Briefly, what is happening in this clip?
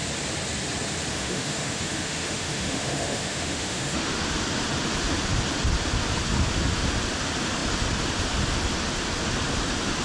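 Creek water pouring over a small concrete weir into the pool below, a steady rushing.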